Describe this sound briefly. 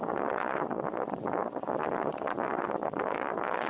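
Wind gusting across the microphone: a continuous rushing noise that swells and dips with the gusts.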